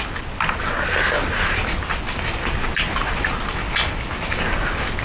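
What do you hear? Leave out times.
Thai basil leaves being plucked and snapped off their stems by hand, a scatter of small crisp clicks and crackles.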